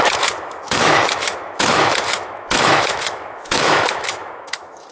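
Five 12-gauge pump-action shotgun shots fired about a second apart, each ringing off, with a pair of sharp clacks after each shot as the pump is worked.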